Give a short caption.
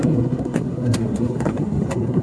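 Steady low rumble of wind on the microphone aboard a small fishing boat at sea.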